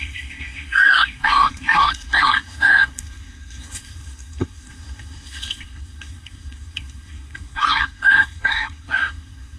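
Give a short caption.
Baby macaque giving three bouts of short squealing calls, four or five rising-and-falling notes in each, between faint crackles of dry leaves.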